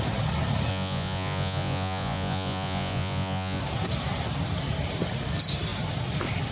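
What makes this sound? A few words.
bird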